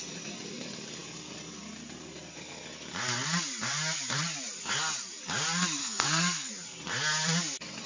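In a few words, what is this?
chainsaw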